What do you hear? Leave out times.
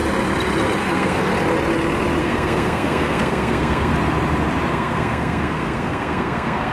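Road traffic on a city avenue: a continuous wash of cars driving past.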